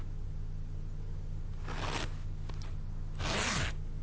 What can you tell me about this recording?
FX Hoodie Zipper LR
Zipper on a hood, up and down...
effects, recording, sounds